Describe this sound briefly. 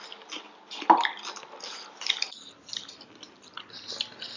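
Chewing and mouth sounds of people eating steamed momo dumplings, in irregular short bursts.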